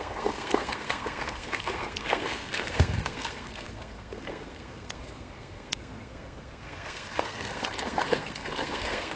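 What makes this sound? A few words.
water splashing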